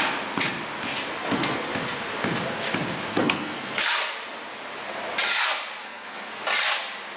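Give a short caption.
Steel shovel scraping over a tiled floor and digging through a pile of dry refractory powder in repeated strokes, turning the mix over.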